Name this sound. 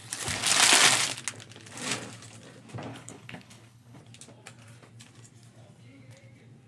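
plastic wrapper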